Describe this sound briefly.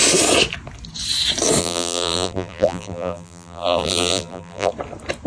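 Noodles being slurped from a bowl of spicy malatang soup, in several separate long slurps, with biting and chewing of a roasted chicken thigh between them.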